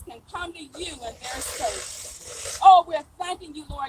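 A woman's voice speaking into a handheld microphone, amplified through a small portable loudspeaker.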